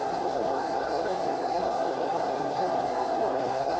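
Breville Nespresso Vertuo Next capsule machine brewing: a steady mechanical whirr with a fast, even low pulsing underneath.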